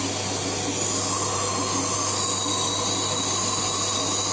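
Dental suction running: a steady hiss with a low hum beneath.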